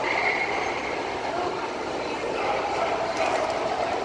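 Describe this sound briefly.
Indistinct murmur of voices over steady background noise, swelling and fading a little without any clear words.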